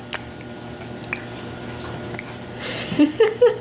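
A few faint clicks, then laughter near the end: three quick, loud bursts close to the microphone.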